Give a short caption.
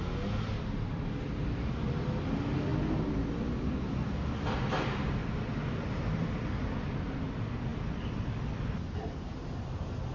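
Steady road traffic rumble.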